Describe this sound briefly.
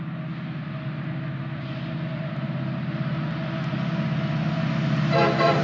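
EMD SD70ACe diesel locomotive approaching at the head of an intermodal train, its engine hum growing steadily louder.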